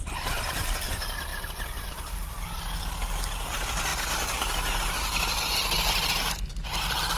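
Toy RC rock crawler's small electric motor and gearbox whirring as it drives through dry grass, with a steady hiss of grass and ground under the tyres. The sound drops out briefly about six and a half seconds in.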